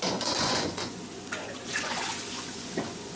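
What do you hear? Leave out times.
Woks and a steel ladle clanking and scraping on a commercial wok range.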